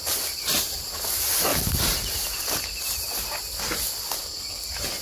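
Footsteps pushing through tall grass, the leaves swishing and rustling with each stride, with a louder rustle about two seconds in. A steady high-pitched insect chorus runs underneath.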